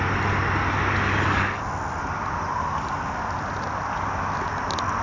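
Steady outdoor background noise, an even rush with no distinct events. A low hum underneath it stops a little under two seconds in, and the overall level dips slightly there.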